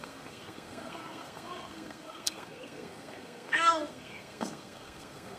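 A toddler's short, high-pitched squeal about four seconds in, over faint background chatter.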